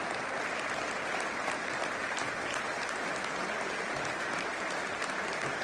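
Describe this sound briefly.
Large stadium crowd applauding, thousands clapping together in a steady, unbroken wash of sound.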